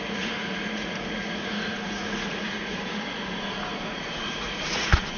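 Steady background hum with a few faint steady tones. Near the end come three sharp clicks, and after the last one the hum drops away abruptly.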